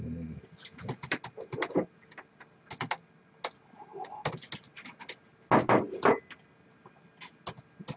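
Typing on a laptop keyboard: irregular key clicks, with a louder cluster of taps and knocks about five and a half seconds in.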